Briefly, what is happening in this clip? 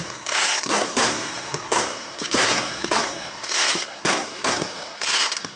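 Aerial fireworks display.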